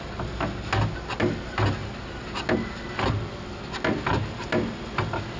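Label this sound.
fiberglass fender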